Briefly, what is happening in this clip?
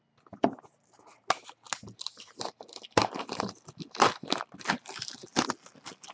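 Hands unwrapping and handling sealed sports-card boxes: crinkling and tearing of plastic wrap with cardboard scraping.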